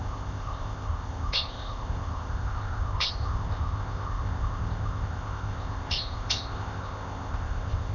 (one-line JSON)
{"title": "Mariánské Radčice, Tschechische Republik - Abandoned Fountain", "date": "2015-09-12 15:00:00", "description": "Abandoned fountain of the now devastated(due to brown coal excavation) village Libkovice. Trucks passing by transporting overburdon from the opencast mine.", "latitude": "50.58", "longitude": "13.68", "altitude": "252", "timezone": "Europe/Prague"}